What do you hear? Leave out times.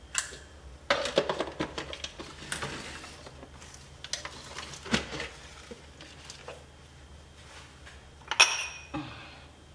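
Scattered clinks and knocks of kitchen handling against a stainless steel mixing bowl and the countertop, a dozen or so sharp hits spread out.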